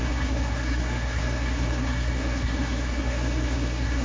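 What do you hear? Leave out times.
A steady low hum that holds unchanged throughout.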